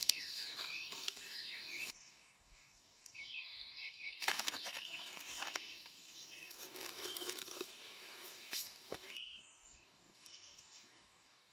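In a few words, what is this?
birds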